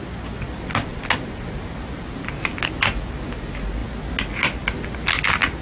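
Scattered sharp clicks and taps on a thin clear plastic candy mold as fingertips and nails press soft candy into it, with a quick run of clicks near the end.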